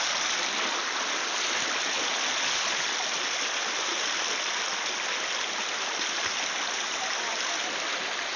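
Shallow stream rushing over rocks in small cascades: a steady, loud rush of white water.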